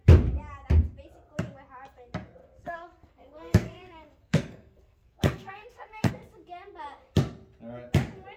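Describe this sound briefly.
Basketball bouncing on a concrete patio: many sharp thuds at irregular intervals, under near-constant talking.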